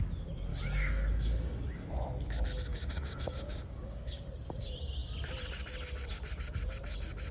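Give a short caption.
Outdoor ambience.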